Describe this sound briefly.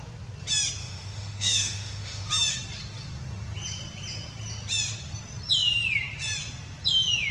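Baby long-tailed macaque giving a string of about ten high-pitched cries, each falling in pitch, the last few longer and sliding down. A steady low hum runs underneath.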